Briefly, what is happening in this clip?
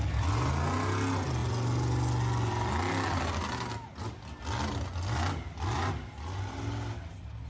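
Monster truck engine revving hard, its pitch rising and falling.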